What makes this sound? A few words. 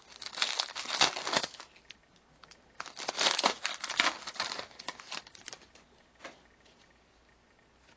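card wrapper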